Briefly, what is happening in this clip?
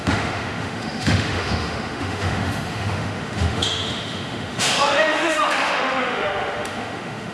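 Basketball bouncing repeatedly on a wooden gym floor during a pickup game, with short high sneaker squeaks and players shouting to each other a few times, echoing in a large hall.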